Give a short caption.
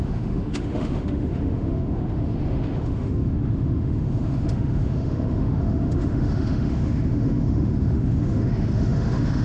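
Train crossing a long railroad trestle, a steady rumble that grows louder, with wind on the microphone.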